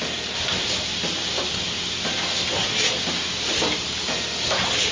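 Chef's knife slicing through a white onion, the blade tapping a plastic cutting board with irregular light chops, over a steady background hiss.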